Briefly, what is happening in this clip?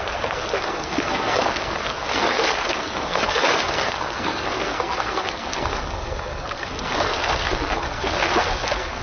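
Ultrasonic dental scaler working tartar off the teeth, its water spray giving a wet hiss and gurgle that swells and fades in irregular bursts as the tip moves from tooth to tooth.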